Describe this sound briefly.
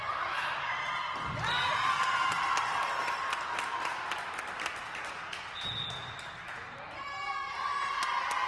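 Volleyball being played in a gym: sharp thuds of the ball off players' hands and the floor, with players and spectators shouting and cheering in between.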